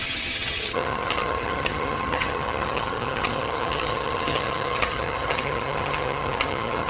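Electric stand mixer running steadily on low speed, its flat beater creaming butter and sugar in the bowl, with a faint regular ticking over the motor hum. This is the creaming stage that beats the butter pale and fluffy and wears down the sugar grains.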